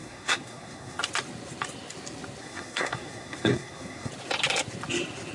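Small hand brush scrubbing and scraping at the dirt-covered face of an old sign, heard as faint, irregular short scratches and taps, the sharpest about three seconds in, with a brief squeak near the end.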